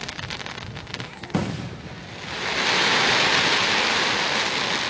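Aerial fireworks going off: scattered crackles, then one sharp bang about one and a half seconds in. A second later a loud, dense hissing crackle follows and runs on as a shell's stars spread and burn.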